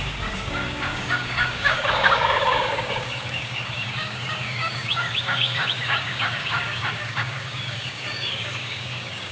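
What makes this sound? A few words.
wild turkey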